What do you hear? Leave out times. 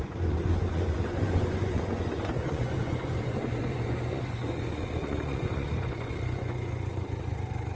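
Small Honda motorcycle running on the road, with a loud low rumble of wind on the microphone that swells and eases throughout.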